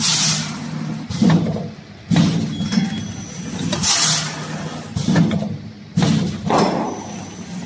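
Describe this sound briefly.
Vertical form-fill-seal packing machine with a volumetric cup filler running through its bagging cycle on grain.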